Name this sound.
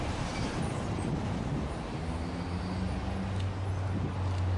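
car exhaust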